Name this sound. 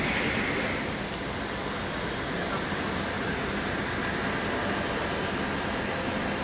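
crowd ambience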